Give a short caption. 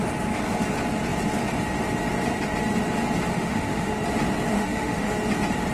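Mobile apple press running: a steady machine hum from its motor and belt-driven drive.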